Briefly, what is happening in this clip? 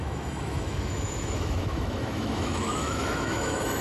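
Diesel multiple-unit passenger train approaching and running in alongside the platform, getting steadily louder with a low rumble.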